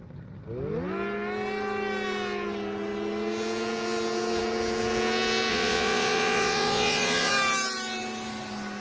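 Snowmobile-engined crosskart at full throttle with a second small vehicle. The engine note shoots up in pitch about a second in, then holds a steady high pitch while growing louder as they approach. It drops in pitch and fades as they pass near the end.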